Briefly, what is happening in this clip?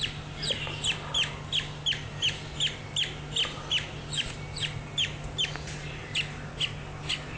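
Budgerigar chicks begging for food.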